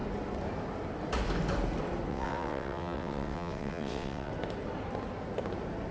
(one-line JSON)
{"title": "rue pietonne saint ferreol marseille", "description": "enregistré sur nagra ares bb le 07 fevrier 2010", "latitude": "43.30", "longitude": "5.38", "altitude": "20", "timezone": "Europe/Berlin"}